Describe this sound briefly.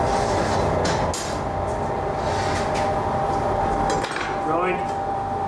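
Steady running of glassworks furnace burners and blowers, with a faint steady whine, under scattered sharp clinks and taps of metal tools against the iron and glass as the piece is worked at the bench.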